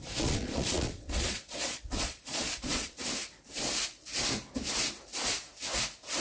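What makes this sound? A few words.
broom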